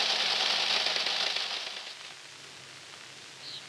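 Teleprinter terminal clattering steadily as it runs, fading out about two seconds in.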